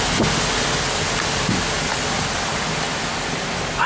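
Steady noise of a Smart car rolling slowly along a gravel road, heard from inside the cabin, with a few faint clicks.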